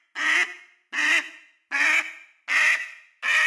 Recording of a screaming duck.